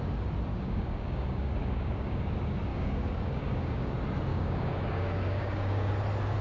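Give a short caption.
Road traffic heard from a moving bicycle: passing jeepneys and cars give a steady engine hum under constant wind rush on the microphone.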